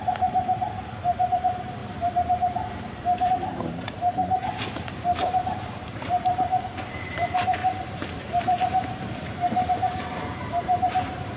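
A bird calling over and over: short bursts of quick hooting notes, about one burst a second, which cut off suddenly near the end.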